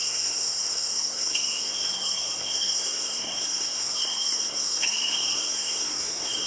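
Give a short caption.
A steady, high-pitched insect chorus.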